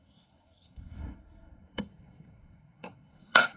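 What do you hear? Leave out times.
Sharp clinks and knocks of a wine glass and tableware against a table: about seven separate hits.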